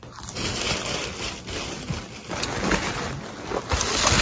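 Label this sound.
plastic bag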